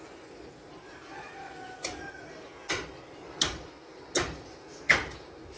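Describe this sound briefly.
Heavy meat cleaver chopping into a beef shank bone on a wooden chopping block.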